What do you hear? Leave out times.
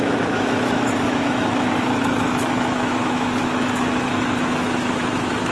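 Siren winding down.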